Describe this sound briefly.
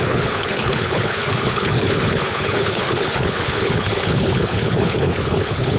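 Miniature ride-on railway train running along its track.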